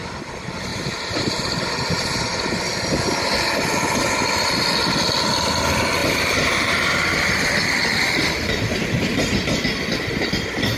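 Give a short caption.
Diesel railcar approaching with its engine running, its tone rising and growing louder.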